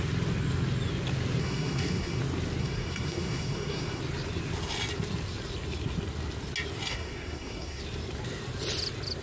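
Metal ladle scooping soup from a pot, giving several short clinks and knocks against the pot, the sharpest about six and a half seconds in, over a steady low rumble.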